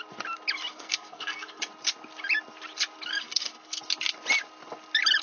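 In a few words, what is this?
paper rustling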